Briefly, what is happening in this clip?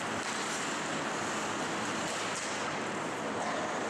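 Steady din of an ice hockey game in an indoor rink, with skate blades scraping the ice in short high strokes.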